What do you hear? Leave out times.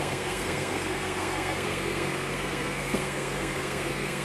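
Loud, steady drone of running machinery, with a few brief knocks as cardboard cartons are handled and stacked.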